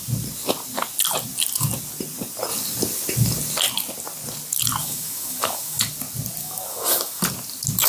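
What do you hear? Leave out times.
Close-miked mouth sounds of a person eating spicy instant noodle soup.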